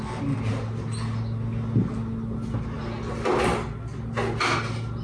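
A sharp knock about two seconds in, then two louder clattering, rustling bumps in the manner of a cupboard or door being handled, over a steady low hum.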